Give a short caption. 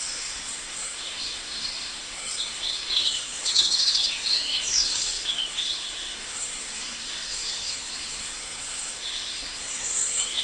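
Several songbirds singing and calling over a steady background hiss.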